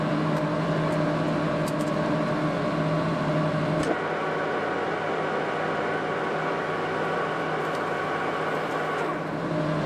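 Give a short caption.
Metal lathe running steadily while turning down a polyurethane skateboard wheel.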